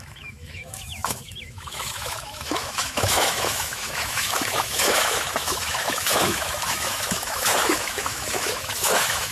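Water splashing in a flooded rice paddy as a bamboo polo fish trap is brought down into the shallow water. The splashes come about every second and a half through the second half.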